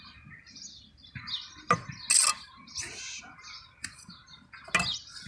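A bricklayer's steel trowel and bricks at work on mortar: two sharp clinks about one and a half and four and a half seconds in, with a short scrape just after the first. Birds chirp faintly.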